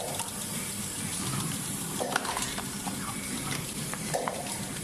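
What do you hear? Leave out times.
Play-Doh cup filling, sealing and capping machine running.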